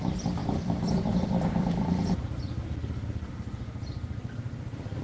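A steady engine hum that cuts off abruptly about two and a half seconds in, over a constant street rumble with faint clatter.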